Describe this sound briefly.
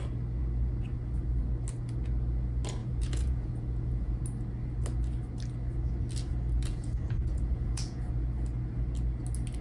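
Small LEGO bricks being handled and pressed together.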